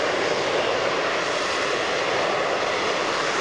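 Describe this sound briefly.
Harrier GR9A's Rolls-Royce Pegasus vectored-thrust turbofan in the hover: a steady, loud rush of jet noise with faint whining tones that drift slowly up and down in pitch.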